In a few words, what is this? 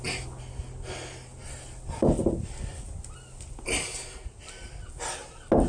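kettlebell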